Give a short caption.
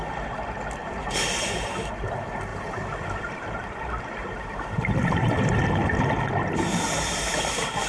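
Scuba diver breathing through a regulator underwater.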